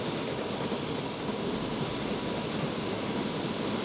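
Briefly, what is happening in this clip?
Electric commuter train of Seoul Subway Line 4 running on the track.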